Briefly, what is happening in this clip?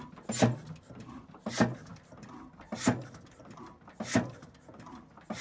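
Crossley O115 single-cylinder horizontal heavy-oil engine running slowly.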